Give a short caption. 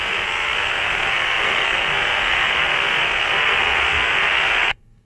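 Steady hiss of cockpit intercom and radio noise on a T-45 jet's HUD tape recording.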